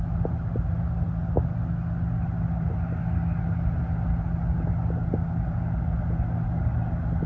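John Deere combine harvester running as it cuts wheat: a steady low engine drone, with a few light clicks, the most distinct about one and a half seconds in.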